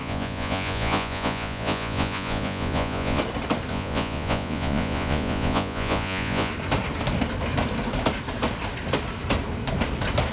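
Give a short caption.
Passenger coaches of an express train rolling past close by, a steady rumble of wheels on rail with many sharp clicks as the wheels cross the rail joints.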